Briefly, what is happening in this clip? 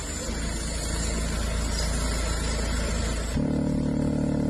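Two Ground Zero Nuclear GZNW-12XMAX 12-inch car subwoofers playing very loud, deep bass.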